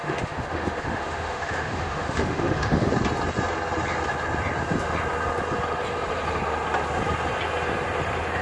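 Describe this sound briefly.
Tracked hydraulic excavator's diesel engine running steadily as it works, with a few sharp clicks and clanks.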